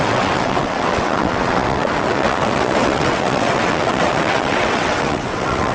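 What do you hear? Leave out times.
Wind buffeting the microphone over the rush of breaking surf and spray.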